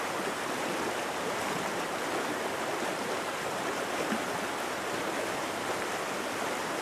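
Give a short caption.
Fast whitewater mountain creek rushing over rocks in a steady wash of water noise.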